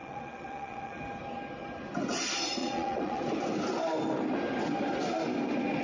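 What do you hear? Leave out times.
A regional passenger train hauled by an electric locomotive approaches and passes close by. A steady high whine grows slowly louder.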